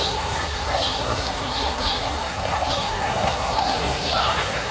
Westufer des Orankesees, Orankestrand, Berlin, Germany - Kids enjoying open air swimming heard from across the lake
Such beautiful warm weather - 28C, sun and blue sky. Kids enjoying open air swimming pools is one of Berlin's definitive summer sounds. Regularly mentioned as a favourite. The loudspeaker announcements reverberate around the lake.